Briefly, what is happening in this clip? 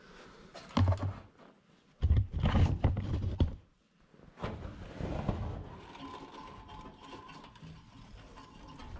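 Hands working inside a gas furnace cabinet, cleaning out clogged condensation from around the condensate trap: irregular rubbing and scraping with knocks against sheet metal.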